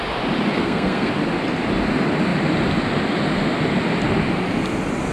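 Steady, flickering rushing noise of wind buffeting the camera's microphone outdoors.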